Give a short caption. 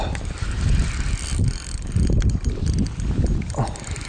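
Spinning reel's drag clicking as a freshly hooked fish pulls line off.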